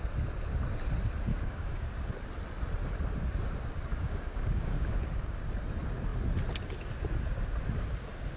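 Wind buffeting the microphone in a steady, loud low rumble, over the rush of a shallow river running over stones.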